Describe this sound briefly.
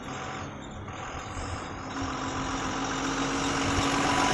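Heavy dump truck passing close by.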